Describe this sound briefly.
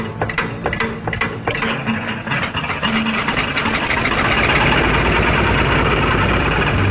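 International Harvester Model LB single-cylinder gasoline stationary engine being started by hand.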